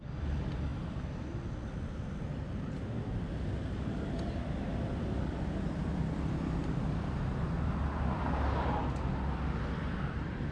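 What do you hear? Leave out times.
Steady outdoor background rumble.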